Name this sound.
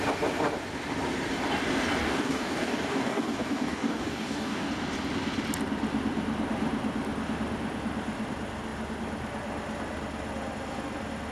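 electric train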